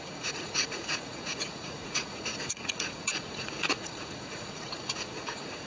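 Scattered light clicks and small scrapes of hands fitting the camera's small mounting screws into a carbon-fibre drone frame, with one sharper click about three and a half seconds in.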